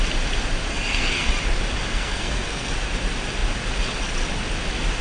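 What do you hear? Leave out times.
Wind buffeting the microphone as a low rumble over the steady rush of river water.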